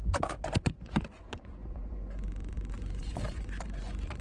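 Phone handled and set in place: a few knocks and rubbing in the first second and a half. Under it the parked car's engine idles with a steady low hum.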